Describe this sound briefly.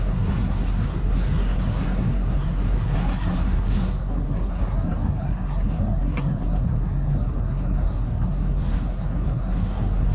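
A boat's engine running at a steady speed, a constant low hum, with water rushing and splashing along the hull as the boat moves.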